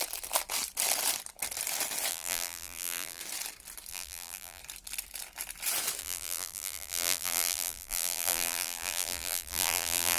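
Thin clear plastic packaging crinkling and rustling with irregular sharp crackles as a pair of plastic hanger hooks is unwrapped by hand.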